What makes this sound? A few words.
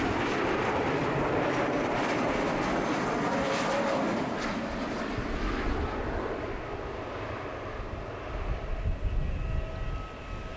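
jet airliner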